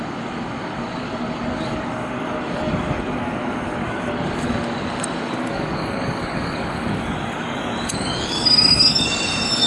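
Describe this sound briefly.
Electric commuter train pulling into a station, its running noise growing steadily louder. A motor whine falls in pitch as it slows.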